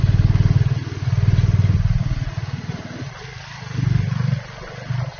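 A vehicle engine running with a low, rapid throb that swells and fades several times, then drops away near the end.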